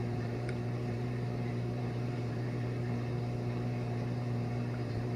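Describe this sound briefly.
Steady low electrical hum with a few higher overtones over a faint hiss: a small reef aquarium's pump running.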